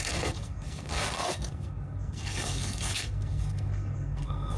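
Plastic sheeting and green masking tape being peeled off an epoxy repair on a boat hull, a few short crackling tearing and crinkling bursts, the loudest about one and a half seconds in. This is the covering coming off to uncover the epoxy repair.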